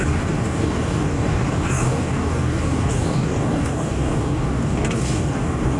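Volvo F12 lorry's diesel engine running steadily at cruising speed, heard from inside the cab as a constant low drone with tyre and wind noise, and a few faint rattles now and then.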